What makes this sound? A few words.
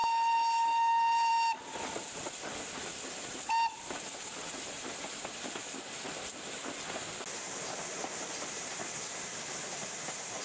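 steam locomotive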